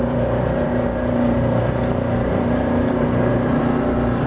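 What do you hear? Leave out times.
Tugboat's diesel engine running steadily under way, a constant-pitch drone heard from aboard, over the rush of churning water.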